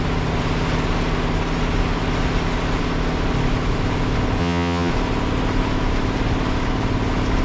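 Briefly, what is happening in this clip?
A Scania truck's diesel engine runs steadily at high revs, heard from inside the cab, as it holds the truck back on a long downhill.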